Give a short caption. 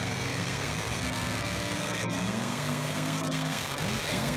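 Nostalgia gasser drag cars' engines revving and running hard down the strip, the engine pitch sweeping up and down.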